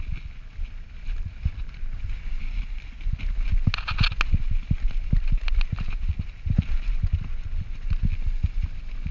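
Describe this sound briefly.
2017 Yeti SB5 full-suspension mountain bike rolling along a dirt trail: a constant low rumble of tyres on dirt and rushing air, with a steady hiss and a few sharp clicks and rattles from the bike scattered through.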